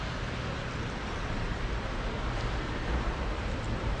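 Steady low rumble and hiss of background noise, with no distinct events.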